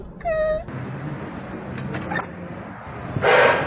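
A woman's short, high, drawn-out vocal sound near the start, then the room noise of a restaurant with a few light clicks and a brief loud rush of noise about three and a half seconds in.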